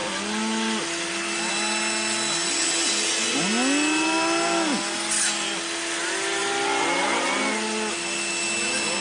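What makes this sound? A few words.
cattle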